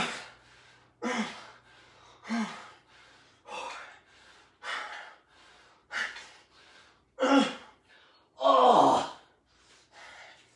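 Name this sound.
breathing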